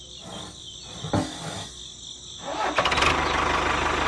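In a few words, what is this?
motor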